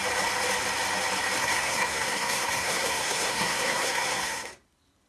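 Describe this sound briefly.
Philips EP2220 fully automatic espresso machine's built-in ceramic burr grinder grinding fresh coffee beans for an espresso.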